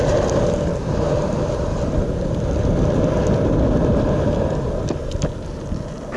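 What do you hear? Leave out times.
Loaded Icarus longboard's urethane wheels rolling on rough asphalt.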